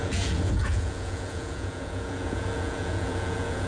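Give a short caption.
The M7 railcar's stainless-steel-bowl toilet flushing.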